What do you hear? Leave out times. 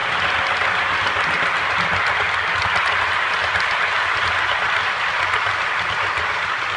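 OO gauge model train's coaches rolling past on the track: a steady rushing rattle full of quick clicks from the wheels on the rails, easing off a little as the last coach goes by.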